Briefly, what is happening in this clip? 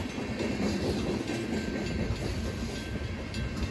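Freight train tank cars rolling past: a steady rumble of steel wheels on the rails with a clickety-clack from the trucks, swelling and easing as the cars go by.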